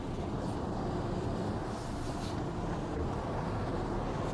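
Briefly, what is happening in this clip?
A tipper lorry's diesel engine running steadily, heard from inside the cab as the lorry shunts slowly round a tight turn. A few sharp clicks and knocks sound over it.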